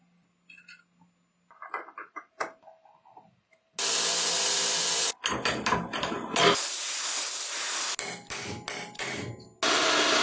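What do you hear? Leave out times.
A series of short, separate workshop sounds with abrupt cuts and silent gaps between them: tool work on a rusted screwdriver's iron ferrule, ending with a milling machine drilling into the ferrule.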